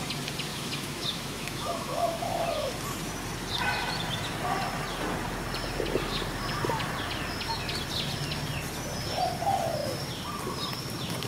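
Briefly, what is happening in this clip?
Outdoor birdsong: scattered chirps and short calls.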